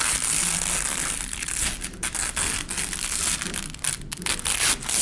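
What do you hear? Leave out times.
Dried layers of paint crackling and crinkling as they are handled, rolled and peeled off a plastic sheet: an uneven run of rustles and small sharp pops.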